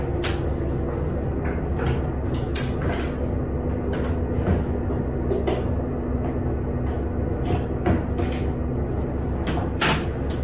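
Scattered light clicks and knocks over a steady low hum, the loudest click a little before the end.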